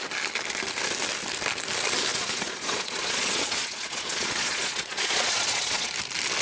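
Clear plastic package wrapping crinkling steadily as hands open it and pull out the contents, a continuous rustle of fine crackles.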